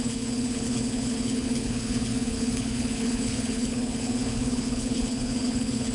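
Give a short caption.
Multirotor drone's motors and propellers humming steadily with a faint high whine.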